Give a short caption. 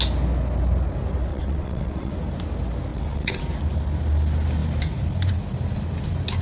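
Coconut milk boiling in a metal pan over a steady low rumble.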